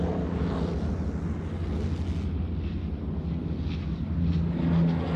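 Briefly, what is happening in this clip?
North American XP-82 Twin Mustang making a low pass, its two V-12 piston engines and propellers giving a steady drone.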